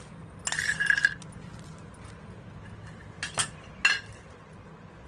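Steel spoon clinking against a stainless steel bowl: a run of ringing clinks about a second in, then a few sharp clinks around three and a half to four seconds.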